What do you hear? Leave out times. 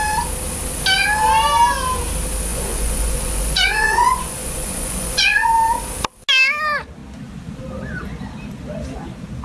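Ginger kitten meowing repeatedly.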